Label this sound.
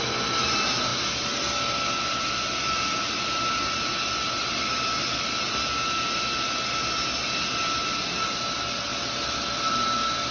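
CNC router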